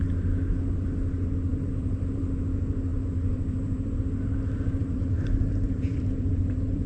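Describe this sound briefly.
A steady low motor rumble with a constant hum.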